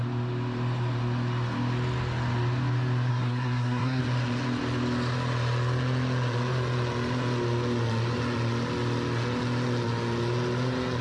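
Antique farm tractor engine running steadily under load, holding an even pitch as it pulls a weight-transfer sled down the track. Near the end the engine note drops as the throttle comes back.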